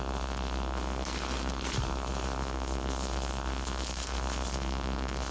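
Clear plastic shrink wrap being peeled off a cardboard box and crumpled, faint crinkling with a few sharper crackles, the loudest about one and a half seconds in, over a steady low hum.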